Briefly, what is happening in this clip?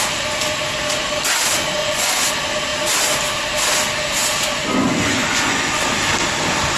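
Short-handled straw broom sweeping a floor covering.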